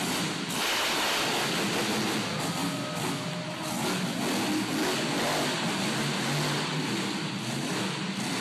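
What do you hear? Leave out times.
Monster truck engine revving hard and easing off again and again, its pitch repeatedly rising and falling, with several stretches of heavy full-throttle noise.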